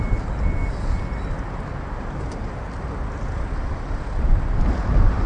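Low, uneven outdoor rumble that swells louder near the end, with a few faint short high beeps in the first second or so.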